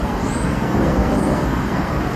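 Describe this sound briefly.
Steady low rumble of distant vehicle noise, with no train passing.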